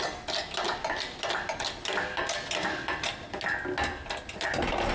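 Rapid, irregular metallic clicking and clanking from a shop engine crane and its lifting chain as it works with an outboard powerhead hanging from it, with a brief high metallic ring now and then.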